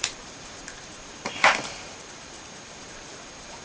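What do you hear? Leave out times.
A man puffing on a tobacco pipe.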